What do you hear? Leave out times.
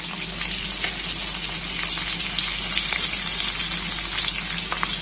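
Food deep-frying in hot oil: a steady sizzle dense with small crackling pops.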